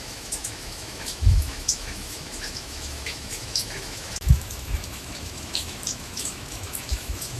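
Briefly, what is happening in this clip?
Steady rain falling, with many drops ticking and two dull low thumps.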